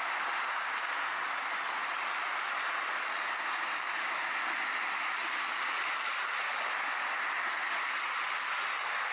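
Steady rain falling, an even hiss with no distinct drops or other events standing out.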